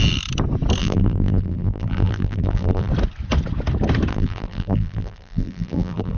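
Knocks and rattles of fishing rods and gear being handled aboard a kayak, over steady wind noise on the microphone and water. A fishing reel ratchets briefly right at the start and again about a second in.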